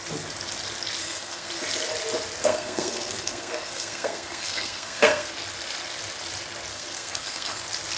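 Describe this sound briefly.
Eggplant pieces deep-frying in hot oil in a wok: a steady sizzle and bubbling as they are turned over.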